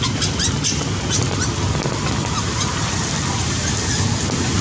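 Baby macaque giving short high squeaks and cries, a cluster of them in the first second and a half and a short rising squeak near the end, over steady background noise.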